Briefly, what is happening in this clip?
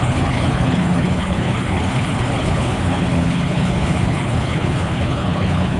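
Heavy diesel engines of a large Liebherr hydraulic mining excavator working, with a Komatsu 730E haul truck alongside, make a steady low drone with a hum.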